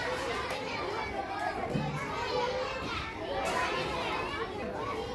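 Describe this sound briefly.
A large group of children chattering and calling out all at once, many high voices overlapping in a continuous hubbub.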